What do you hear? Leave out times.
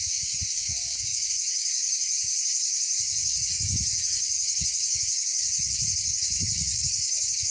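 Cicadas shrilling in a steady, dense, high-pitched chorus with a fast pulse.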